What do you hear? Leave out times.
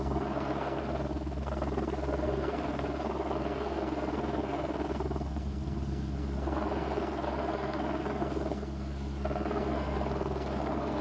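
Helicopter hovering low overhead with a sling load, its rotor and turbine running steadily and loud.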